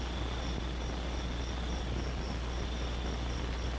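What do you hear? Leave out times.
Steady low hum and hiss of a worn 1950s film soundtrack with a thin steady whistle tone and scattered crackles.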